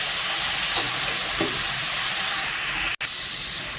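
Chopped tomatoes sizzling in hot oil with fried onions in a kadai, a steady frying hiss. It breaks off for an instant about three seconds in, then goes on a little quieter.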